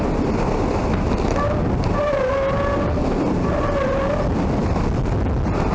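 Hurricane winds blowing hard, a loud, steady rush of noise with a wavering whistling howl that rises and fades every second or two.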